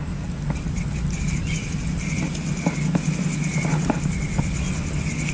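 Spinning reel cranked steadily during a lure retrieve: an even, fast whir with a fine regular ticking and a few light clicks, over a steady low hum.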